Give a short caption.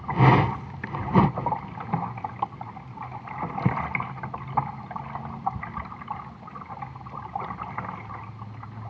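Water gurgling and lapping against the plastic hull of a moving kayak.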